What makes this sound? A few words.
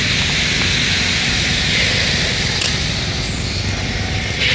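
ambient noise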